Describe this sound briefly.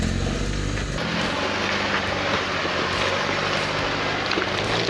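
Four-wheel-drive vehicle driving on a dirt bush track.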